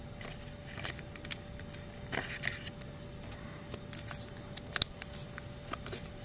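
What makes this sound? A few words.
wrapper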